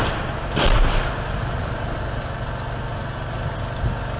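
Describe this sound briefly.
Shells exploding during the shelling of a village.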